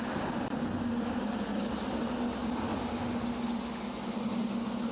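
A motor or engine running steadily, a constant low hum over a rough rumble that holds one pitch throughout.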